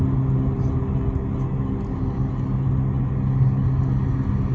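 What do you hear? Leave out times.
Steady low drone of boat engines, with faint crackles from a wood fire.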